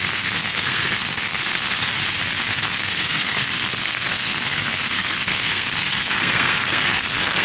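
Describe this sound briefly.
Refrigerant hissing steadily out of the compressor through the gauge manifold's charging hose as the system is emptied down to zero pressure.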